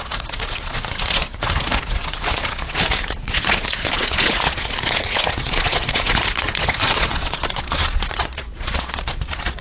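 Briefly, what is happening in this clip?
Paper bags being crinkled and crumpled by hand, a continuous dense crackling.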